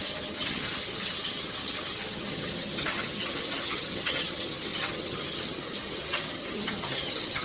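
Lamb chops searing in a hot pan, a steady oily sizzle.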